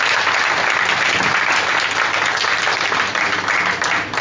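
Audience applauding, dense at first and thinning out near the end.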